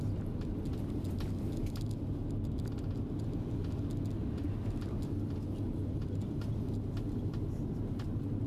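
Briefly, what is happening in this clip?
Minibus engine and road rumble heard from inside the cabin while driving, steady and low, with a light click or rattle now and then.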